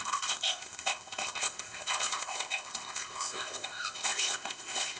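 Small camping frying pan being handled: its metal folding handle and the pan clink, click and scrape in an irregular run as he works at the handle, which has jammed.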